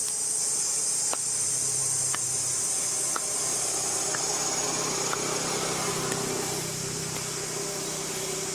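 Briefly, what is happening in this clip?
Insects buzzing in a steady high-pitched drone.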